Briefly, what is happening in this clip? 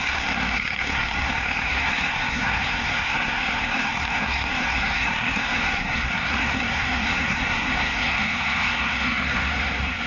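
Go-kart engine running at racing speed, recorded from a camera mounted on the kart.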